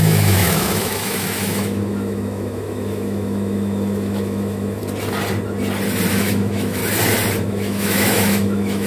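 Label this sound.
sewing machine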